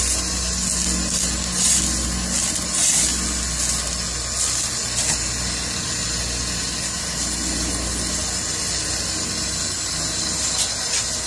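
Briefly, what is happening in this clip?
Sirloin turning on a gas-grill rotisserie sizzling over the burner flames, fat dripping and spitting.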